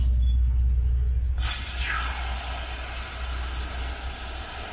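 Aerosol AC cleaner spray hissing steadily through an extension tube into a car's dashboard air vent, starting abruptly about one and a half seconds in. A low rumble runs under it and is loudest before the spray starts.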